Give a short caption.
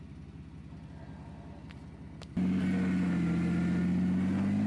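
Rock-crawling Jeep Wrangler's engine idling.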